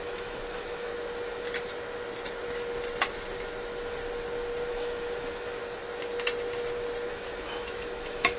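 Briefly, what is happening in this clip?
Scattered light clicks and taps of small screws and a small screwdriver being handled on a hard-drive enclosure while it is screwed shut. A steady hum sounds underneath.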